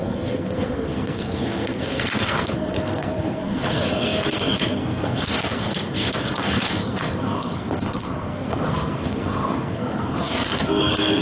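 Pages of a paperback book being turned by hand, the paper rustling in several separate swishes with quieter pauses between.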